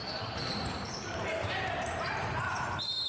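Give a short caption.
Pickup basketball game in a gym: the ball bouncing on the hardwood, sneakers squeaking in short high squeals, and players' voices and calls, all echoing in the large hall.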